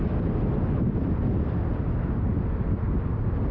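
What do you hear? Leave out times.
Steady, deep road and wind noise of a car driving along, tyres on the pavement and air rushing past the microphone.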